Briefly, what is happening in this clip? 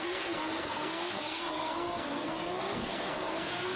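Drift cars on the track, their engines revving up and down at high rpm with tire squeal.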